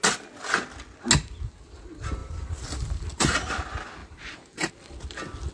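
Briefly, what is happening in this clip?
Hand digging tools, a short-handled hoe and a long-handled digger, striking and scraping dry, stony earth. About eight sharp, irregular strikes, with the scrape and crumble of loosened soil between them.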